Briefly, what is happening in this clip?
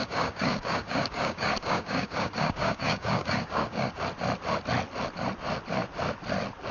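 Bow drill being sawed back and forth.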